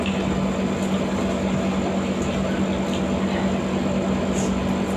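Steady low hum over an even hiss, with a few faint clicks of a spoon and fork against tubs and plates while eating.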